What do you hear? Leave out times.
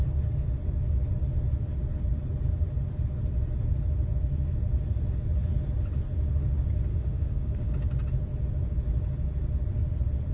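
Interior cabin noise of a TGV high-speed train running at speed: a steady low rumble.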